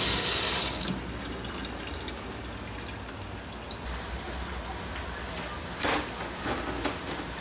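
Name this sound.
water tap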